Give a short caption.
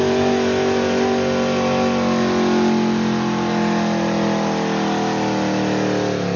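Competition pulling vehicle's engine at full throttle through a pull.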